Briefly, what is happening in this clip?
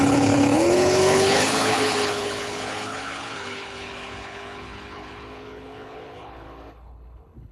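Turbocharged 4.6-litre two-valve V8 of a New Edge Mustang GT making a drag-strip pass.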